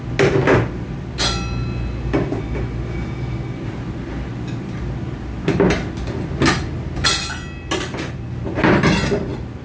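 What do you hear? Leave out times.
Metal clutch plates and other steel parts of an automatic transmission clinking and clattering as they are handled and set down.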